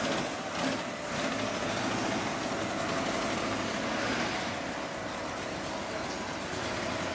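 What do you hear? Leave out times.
Classic pickup truck's engine idling steadily under a broad hiss.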